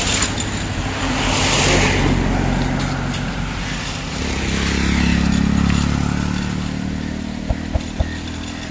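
A motor vehicle's engine going past on the road, swelling to its loudest about halfway through and then fading, with a few light clicks near the end.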